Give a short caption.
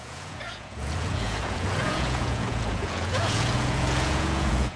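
Off-road buggy engine running steadily under load as it ploughs through shallow water.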